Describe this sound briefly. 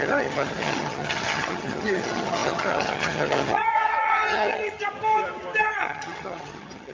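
Hall chatter from many people, with sharp clacks of the ball and rod figures on a table-football table throughout.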